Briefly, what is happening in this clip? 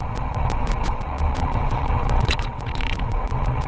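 Wind rushing over the bike-mounted action camera's microphone and tyres humming on the asphalt as a road bike rides at about 20 mph. It is a loud, steady, low rumble, broken by frequent short clicks and knocks.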